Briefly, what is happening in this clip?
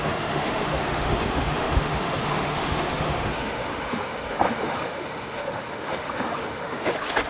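Shallow creek water running and splashing as someone wades barefoot through it.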